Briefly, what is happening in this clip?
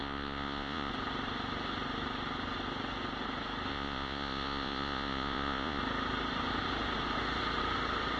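Motorcycle engine running steadily under way, heard from on board with road and wind noise.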